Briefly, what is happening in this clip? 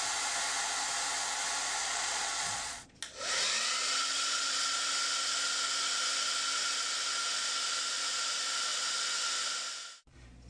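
Hand-held electric hair dryer blowing at full power: a steady rush of air with a constant whine.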